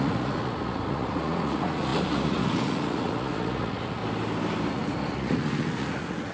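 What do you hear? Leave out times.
The inboard engine of an ex-US Coast Guard 36-foot motor lifeboat running steadily under way, a constant low hum, with the rush and splash of water along the hull as the boat rides the swells.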